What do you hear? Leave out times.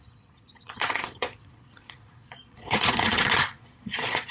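A deck of affirmation cards being shuffled and handled: scattered light clicks and taps, with a few short shuffling rushes.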